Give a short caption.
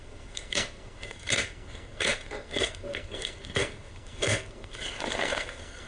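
A tape-wrapped cardboard package being opened.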